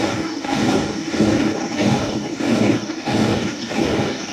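Yogurt sloshing rhythmically in a hand churn as the churning stick is pulled back and forth, about one and a half strokes a second: milk being churned to make buttermilk and butter for ghee.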